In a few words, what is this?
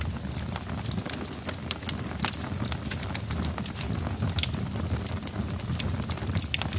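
fire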